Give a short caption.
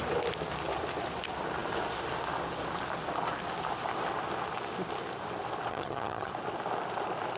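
Dodge Ram 1500 V8 pickup's mud-caked tyres churning through soft wet mud and gravel, with a steady crackling spatter of mud and stones and a few sharp clicks.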